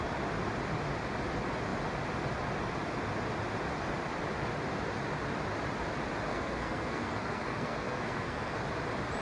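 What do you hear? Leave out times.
Steady rush of flowing stream water, even and unbroken.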